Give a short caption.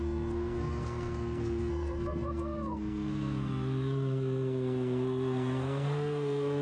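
Can-Am Maverick X3 Turbo side-by-side on snow tracks, its turbocharged three-cylinder engine revving up and down a few times.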